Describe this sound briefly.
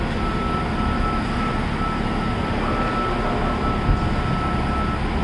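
Diesel coach bus running and moving off slowly, its engine a steady rumble, with short hisses of released air from the air brakes several times.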